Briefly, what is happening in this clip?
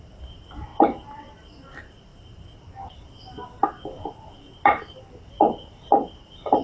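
Wooden rolling pin knocking and clacking on the rolling board as a puri is rolled out with oil.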